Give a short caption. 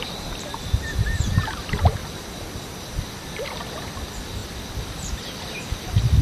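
Water lapping and sloshing quietly around a float tube.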